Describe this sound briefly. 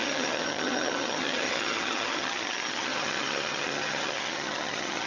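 Vacuum cleaner running steadily.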